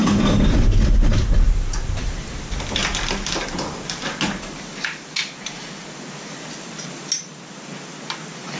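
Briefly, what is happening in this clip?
Intermittent handling sounds of hand tools and small metal hardware: scattered clinks and clatters as tools are picked through.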